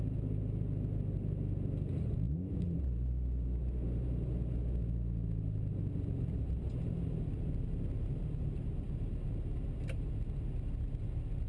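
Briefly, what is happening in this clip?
A road vehicle's engine running steadily while driving in traffic, with road and wind noise. Its low note shifts a few times as the speed changes.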